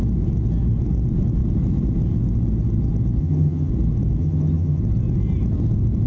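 Steady low rumble of cabin noise inside a Boeing 737-800 on final approach with the flaps extended: its CFM56 jet engines and the airflow over the airframe, heard through the cabin wall.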